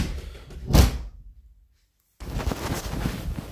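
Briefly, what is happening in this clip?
A string of short knocks and thuds.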